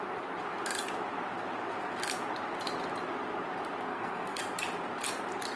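Blades of a handheld RJ45/RJ11 modular plug crimping tool snipping and clicking as it cuts the inner plastic and threads of a network cable. There is a click about a second in, two more just after two seconds, then a quick run of clicks near the end, over a steady hiss.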